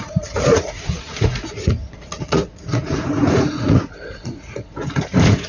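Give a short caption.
Cardboard handling: a Priority Mail box is turned over and worked open, with irregular scrapes, rustles and sharp knocks of cardboard against cardboard.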